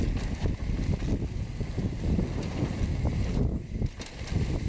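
Mountain bike ridden fast down a rough dirt trail: wind rumbling on the camera microphone, with the rattle and knocks of the bike over the bumpy ground, easing briefly a little under four seconds in.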